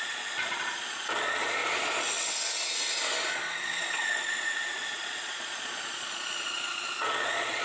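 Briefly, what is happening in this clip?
Maktec cut-off saw cutting green bamboo tubes into short lengths, over and over. The motor whine starts up with a jump several times and slowly sags between cuts.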